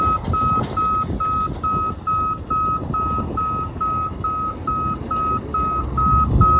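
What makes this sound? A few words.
backup alarm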